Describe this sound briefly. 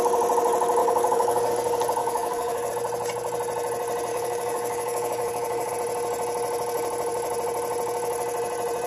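1965 DeVilbiss air compressor running steadily: its 1/2 HP electric motor drives the piston pump through a V-belt, giving a rapid, even pumping chatter over a steady hum.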